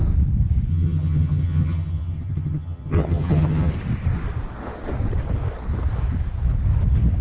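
Wind buffeting a kitesurfer's action-camera microphone, over the rush of water and spray from the board cutting through choppy water. About three seconds in there is a sudden louder rush of spray.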